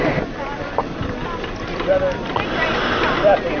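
Background voices of people talking at a distance, loudest in the first half second and then faint and scattered, with a couple of faint knocks.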